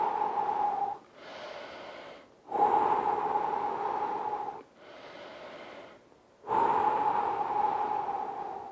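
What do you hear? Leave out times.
A man taking slow, deep recovery breaths after a hard workout set.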